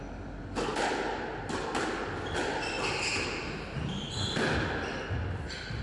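Squash rally: the ball is struck by rackets and slaps off the court walls in a run of sharp hits beginning about half a second in, with short high squeaks from court shoes on the wooden floor between them.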